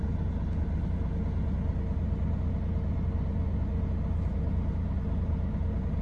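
Mercedes Actros truck's diesel engine idling, heard as a steady low rumble inside the cab.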